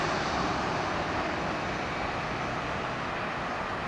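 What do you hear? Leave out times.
De Havilland Canada Dash 8-400 (Q400) turboprop airliner flying past low on landing approach: a loud, steady propeller drone with low humming tones.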